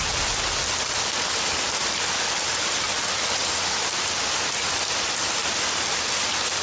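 Steady rain falling and dripping: an even hiss with scattered soft taps of drops.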